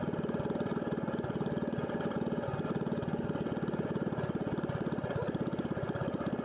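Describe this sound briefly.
Small air-cooled single-cylinder gasoline pump-boat engine running steadily, on its own on the ground. The owner takes its steady running as an improvement in an engine that would not start without the choke.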